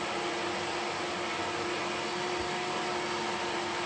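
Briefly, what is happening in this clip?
Hoover Commercial C1417 dual-purpose upright vacuum cleaner running with a steady hum.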